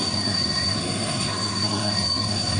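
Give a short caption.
Haas TM-2 CNC vertical mill running a program, its spindle turning at high speed with a steady high-pitched whine over a low hum.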